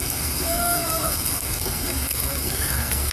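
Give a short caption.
Chicken, steak and bratwurst sizzling over hot charcoal on a grill: a steady hiss.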